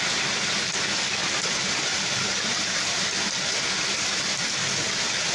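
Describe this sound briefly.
Steady rain from a summer thunderstorm falling, an even hiss, with a few sharp ticks.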